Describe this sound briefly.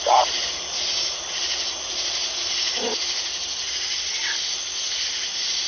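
Night chorus of crickets, one steady high-pitched trill that carries on unbroken.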